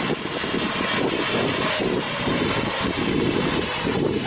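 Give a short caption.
Mack E7 turbo-diesel inline-six of a 2006 Mack CXN truck tractor running as the truck pulls away across a gravel yard. A faint whine rises and falls over the engine note, and the overall level dips briefly a few times.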